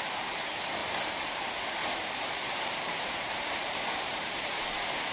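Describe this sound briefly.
Waterfall rushing, a steady dense roar of falling water.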